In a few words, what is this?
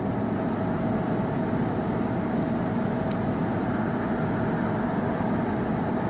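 ambient noise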